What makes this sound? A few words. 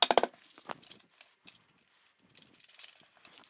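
cordless drill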